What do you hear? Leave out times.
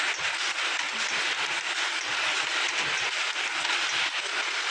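Many cotton handlooms being worked at once, a dense, unbroken rattle of wooden and metal loom parts knocking. Shuttles are thrown and beaters strike the cloth, so the knocks overlap into one continuous clatter.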